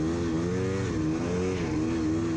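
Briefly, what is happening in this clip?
Yamaha Phazer snowmobile engine under way.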